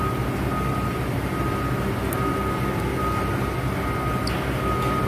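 A steady, evenly pulsing low rumble like an idling engine, with a single high beep repeating a little more than once a second.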